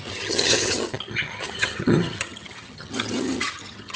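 Close-miked eating sounds: a mouthful of chicken noodle soup noodles being chewed and slurped, with a short, falling "mm" hum about two seconds in and another brief voice sound a little after three seconds.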